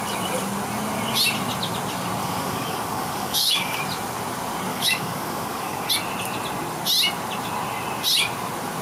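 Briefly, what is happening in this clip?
Songbirds calling.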